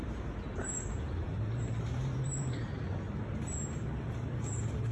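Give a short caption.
Low rumble of distant traffic.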